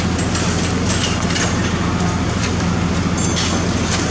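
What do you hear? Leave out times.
A steady low hum and rumble that holds level throughout, with faint voices underneath.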